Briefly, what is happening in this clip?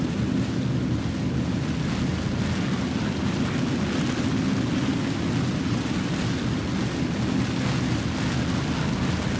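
Steady, unbroken storm noise: a dense rushing hiss over a low rumble, with no separate events.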